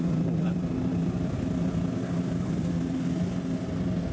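Kubota DC70 Pro rice combine harvester running steadily under load as it cuts and threshes standing rice, a loud, even engine hum with no change in pitch.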